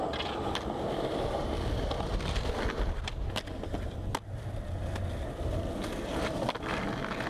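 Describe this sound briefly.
Skateboard wheels rolling on rough concrete, broken by sharp cracks of tail pops and landings, with a brief scraping screech of the board grinding along a metal rail. The sound cuts abruptly between takes several times.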